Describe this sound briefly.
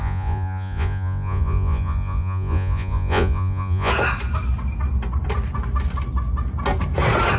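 A hen clucking in short calls on and off, with a steady high insect drone underneath.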